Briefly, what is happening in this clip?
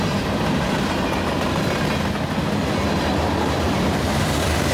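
Freight train cars (tank cars, covered hoppers and autoracks) rolling past close by: a steady rumble of wheels on rail, with sharp clacks as the wheels cross the rail joints.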